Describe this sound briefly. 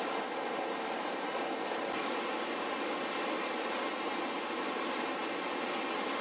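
The Gastein waterfall: a large volume of water rushing steadily down a steep rock cascade, an even, unbroken noise.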